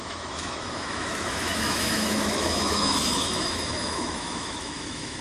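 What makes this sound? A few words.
tram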